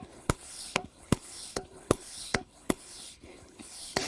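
Hand pump inflating an inflatable stand-up paddleboard, giving a sharp click about two and a half times a second as it is worked. The board is past simply filling and is being pumped up to pressure against growing resistance.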